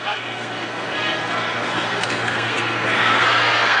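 Football stadium crowd noise swelling steadily louder as a play develops, with faint voices mixed in under a steady low hum.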